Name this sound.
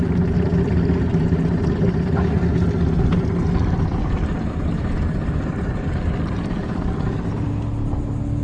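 boat motor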